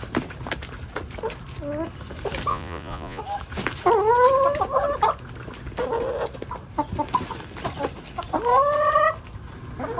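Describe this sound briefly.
A flock of hens clucking while they feed, in clusters of short calls that bend up and down in pitch.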